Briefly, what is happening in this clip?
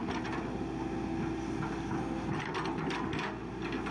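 Caterpillar 312BL hydraulic excavator's diesel engine running steadily.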